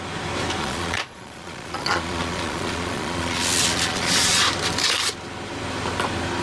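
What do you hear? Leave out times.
Cling film and paper crinkling and rustling as a board is wrapped by hand.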